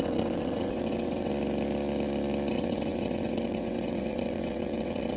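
Two-stroke chainsaw running at steady high revs, its pitch held level throughout.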